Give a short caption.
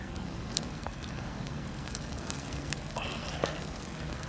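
Wood-fire embers crackling.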